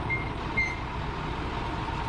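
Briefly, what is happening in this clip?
John Deere 6155R tractor's 6.8-litre six-cylinder diesel engine running steadily, with a steady whine above the engine note and a few short high chirps.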